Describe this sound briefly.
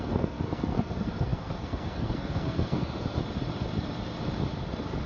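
Motorcycle riding on an open road: a steady rush of wind and road noise with the engine running underneath.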